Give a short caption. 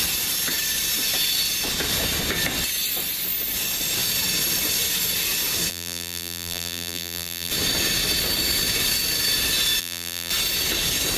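Loaded freight cars of a CSX train rolling past close by: a steady rumble of steel wheels with irregular sharp clacks as the wheels cross the rail joints and diamond crossing, and a thin high-pitched wheel squeal over it.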